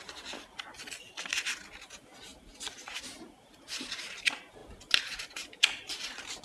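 Close handling noises: short rustling scrapes and several sharp clicks, the sharpest in the second half.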